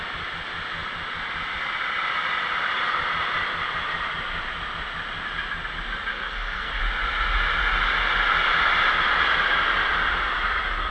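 Freight train of empty container flat wagons rolling past, a steady rushing noise of wheels on rails. A low rumble joins about halfway through, and the noise grows louder for the last few seconds.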